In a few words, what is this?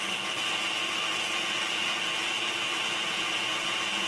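lathe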